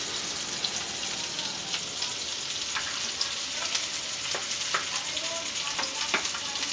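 Mushrooms frying and sizzling in a pan of sautéed garlic and onion, with a steady hiss. A metal spatula scrapes and taps against the plate and pan, giving scattered sharp clicks.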